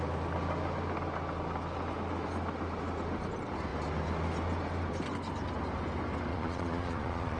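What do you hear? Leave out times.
Crawler bulldozer's diesel engine running steadily under load with a deep, even drone.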